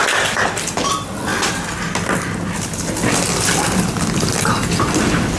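Small audience clapping, dying away about half a second in, followed by scattered light clicks and knocks over a faint steady room hum.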